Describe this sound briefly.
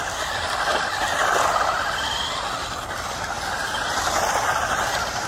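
Two 1/16-scale electric RC cars driving on rough asphalt: tyres hissing on the surface, with a motor whine rising and falling as they speed up and slow down. The sound swells and fades several times as they pass.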